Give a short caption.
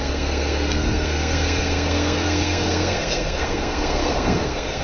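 Motorcycle engine running under way over a steady rush of wind and road noise.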